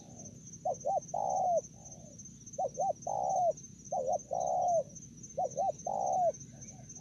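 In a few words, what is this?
dove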